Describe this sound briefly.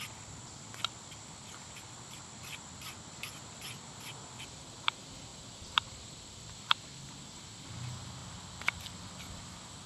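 A small knife slicing a shallot on a wooden cutting board.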